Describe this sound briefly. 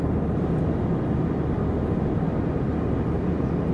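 Steady cabin noise of an Airbus A321-131 in cruise, heard at a window seat over the wing: a low, even rumble of its IAE V2500 turbofans and the airflow over the fuselage.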